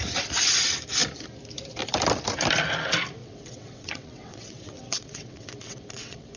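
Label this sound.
paper packaging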